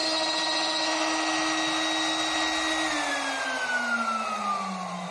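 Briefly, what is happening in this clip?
CNC router's electrospindle whining at a steady pitch while its cutter mills a PVC plate.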